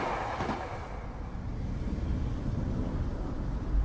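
Commuter train running past; its noise drops away suddenly about a second in, leaving a low rumble.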